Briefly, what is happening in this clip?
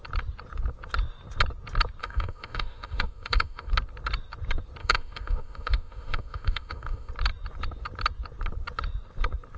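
Footsteps of a trail runner on a steep mountain climb: a quick, even run of steps over a steady low rumble.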